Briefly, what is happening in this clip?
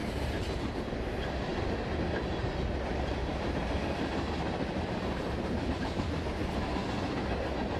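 Freight train's boxcars and tank cars rolling past at close range: a loud, steady rumble of wheels on rail, with the clickety-clack of wheels passing over the rail joints.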